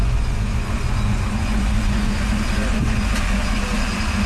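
The original factory exhaust of a 1979 Pontiac Trans Am 10th Anniversary Edition's V8 idling, a steady low rumble, with one faint click about three seconds in.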